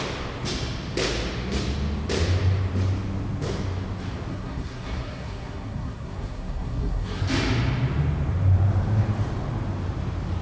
Bundesbank, Leibnizstr. - Eingangshalle, Treppe, Schritte
04.12.2008 11:45: Eingangshalle, Treppe, Schritte / entry hall, stairway, footsteps